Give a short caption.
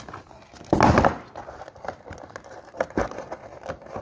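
A boxed doll being unpacked by hand: the cardboard box and its plastic packaging rustle, crinkle and tear in irregular bursts.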